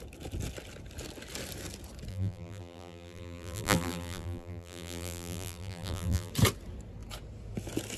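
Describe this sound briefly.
Plastic bags, snack wrappers and a cardboard box crinkling and rustling as packaged snacks are rummaged through by hand, with irregular sharp crackles and knocks.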